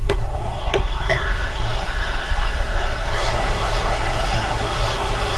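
Tandy 1000 HX's 3.5-inch floppy drive powering up: a couple of clicks, then a faint whine that rises about a second in and holds steady. This is the head drive motor trying and failing to move the head along its worm gear, which is clogged with old, stiff grease.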